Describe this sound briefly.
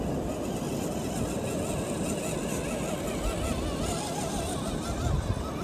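Electric motors and geared drivetrains of RC crawler trucks whining as they climb through sand, the pitch wavering up and down with the throttle over a steady rumble of wind and sand.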